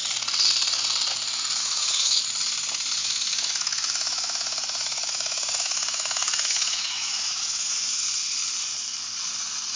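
180-grit sandpaper held against the spinning shaft of a 1955-56 Fedders fan motor, a steady rasping hiss with a fast flutter that starts abruptly, over the motor's low hum. The paper is polishing surface rust off the shaft as it turns.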